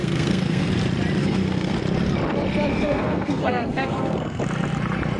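Motorcycle engines running steadily at close range. From about two seconds in, men shout and call over the engine noise.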